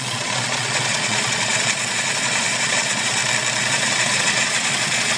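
Singer Model 237 sewing machine running at full speed, stitching a wide zigzag through a pleather belt: a steady motor hum with the rapid chatter of the needle mechanism, which stops at the end.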